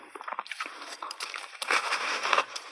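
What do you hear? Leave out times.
Block ice coated in milk powder being chewed with the teeth: dense, irregular crunching and cracking, close on a clip-on microphone.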